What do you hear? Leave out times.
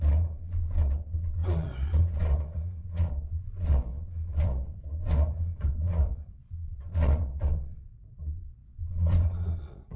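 Repeated knocks, scrapes and rubbing against a Kohler toilet's tank, over a heavy, uneven low rumble, as the supply hose is worked onto the fill valve underneath.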